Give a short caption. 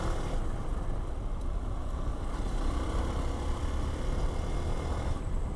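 Hero Xpulse 200 4V motorcycle being ridden on a dirt track, heard from the rider's position. The single-cylinder engine runs under load and its note rises and falls, over a heavy steady rumble of wind and tyres.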